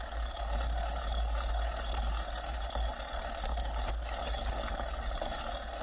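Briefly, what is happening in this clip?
Wind rushing over a bike-mounted action camera's microphone as a mountain bike rolls fast down a dirt and gravel track, with tyre rolling noise and scattered knocks and rattles of the bike over bumps.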